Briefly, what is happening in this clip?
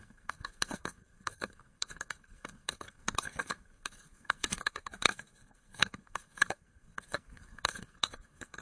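Mountain bike clattering over a rocky gravel trail.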